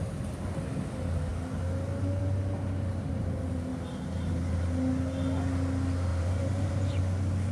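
Long-reach tracked excavator's diesel engine running steadily under load, with a faint wavering whine, as it lifts a bucket of black sludge out of the water.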